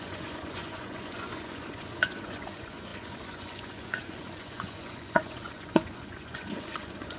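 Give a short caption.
Chopped onion frying quietly in oil in a pot.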